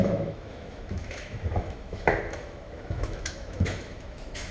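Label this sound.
footsteps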